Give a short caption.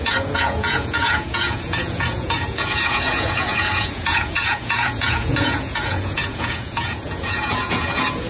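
An egg dish sizzling on a large flat steel griddle, with metal spatulas clicking and scraping on it all through.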